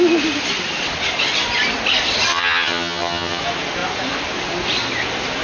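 Birds calling and chirping outdoors, loudest about two and a half seconds in, with a short low warbling sound near the start.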